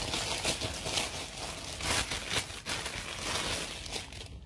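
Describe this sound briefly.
Clear plastic poly bag crinkling and rustling as it is handled and opened to take out a garment.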